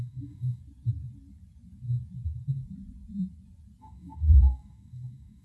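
A series of irregular low, muffled thumps and rumbles. The loudest and deepest comes about four seconds in, with a few faint short higher-pitched tones around it.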